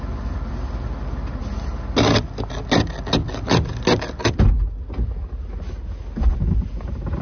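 Snow brush sweeping snow off a pickup truck's roof and window, then the plastic ice-scraper end scraping across frosted side-window glass in a quick run of about seven rasping strokes, the loudest part. A few low knocks near the end.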